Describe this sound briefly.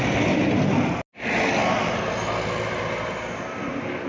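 Road traffic: vehicle engines swelling and fading as they pass by, several times. The sound is chopped into short segments by abrupt cuts.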